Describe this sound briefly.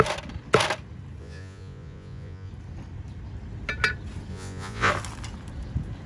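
Cleaver chopping grilled chicken on a thick wooden chopping block.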